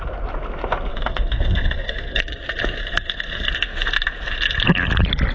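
Muffled underwater noise picked up by a camera held just below the sea surface: a low rumble with scattered sharp clicks and crackles. About two seconds in, a steady high whine joins and runs until shortly before the end, when it cuts off.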